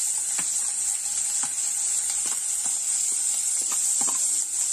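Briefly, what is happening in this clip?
Chopped onions sizzling steadily in hot oil in a nonstick kadai, with scattered small crackles.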